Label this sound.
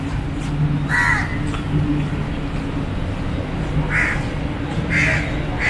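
bird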